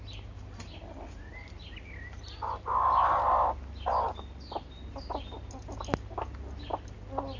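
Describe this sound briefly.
Flock of hens and a rooster clucking in short scattered calls while foraging.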